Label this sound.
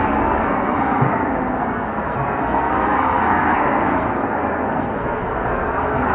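ambient noise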